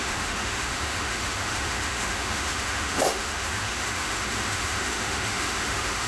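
Salmon steaks sizzling steadily in an oiled frying pan, with a single sharp knock about three seconds in.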